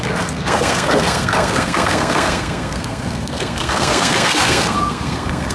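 Pool water splashing as a swimmer surfaces and kicks and strokes through it, in two spells: from about half a second in, and again about three and a half seconds in.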